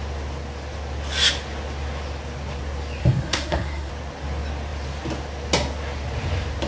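Steady low hum with a handful of sharp knocks and clacks, several of them close together near the end.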